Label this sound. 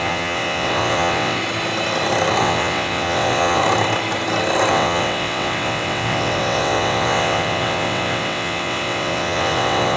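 hand mixer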